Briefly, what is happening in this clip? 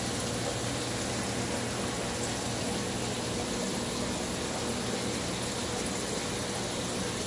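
Steady rush of circulating water with a low hum from saltwater aquarium pumps and filtration, unchanging throughout.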